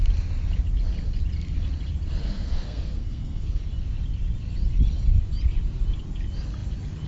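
Outdoor field ambience: a steady low wind rumble on the microphone with handling and rustling as the camera is swept through rice plants, and faint bird chirps scattered through it.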